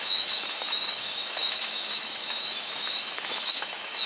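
Steady high-pitched chorus of night insects in tropical forest. Two brief sharp clicks stand out, about two seconds in and near the end.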